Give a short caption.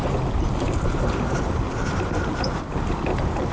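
Wind rumbling and buffeting on an action camera's microphone, a steady low noise with no voices over it.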